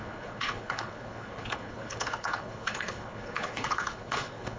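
Computer keyboard typing: short runs of keystrokes in separate bursts, a few clicks at a time, with the loudest keystroke a little over four seconds in.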